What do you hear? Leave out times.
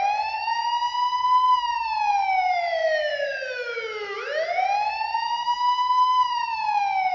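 Police wail siren.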